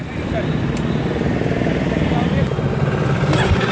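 Royal Enfield Meteor 350's single-cylinder engine running, heard close at the exhaust, its level building steadily. Near the end it settles into a slower, even idle beat.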